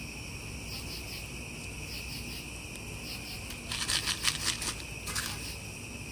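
Crickets chirping steadily in a continuous high chorus. A little past halfway there is a short burst of crackling noise, with a smaller one just after.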